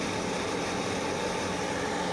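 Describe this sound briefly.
Wheat thresher running steadily, a constant mechanical drone with a steady hum under a broad rushing hiss as it processes the straw.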